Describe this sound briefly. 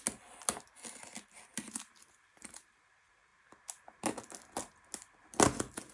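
A craft knife scratching and clicking as it slits the seal along the edge of a cardboard box, in short scattered strokes.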